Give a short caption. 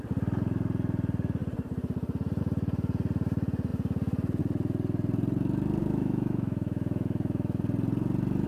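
Motorcycle engine running steadily while riding over a rough dirt track, easing off briefly a few times.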